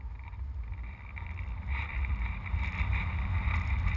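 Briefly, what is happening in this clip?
Airflow rushing over a GoPro camera mounted on top of a radio-controlled sailplane in flight: a steady low wind rumble that swells louder a couple of times.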